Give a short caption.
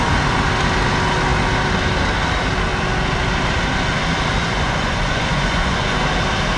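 Heavy harvest machinery running steadily under load: a forage harvester chopping maize, with tractor engines working alongside.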